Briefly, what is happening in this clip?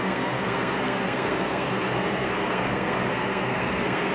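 Jet noise from the four Pratt & Whitney PW4000 turbofans of a Boeing 747-400LCF Dreamlifter at takeoff power as it climbs out: a loud, steady rumble with a low hum of steady tones and a faint high whine.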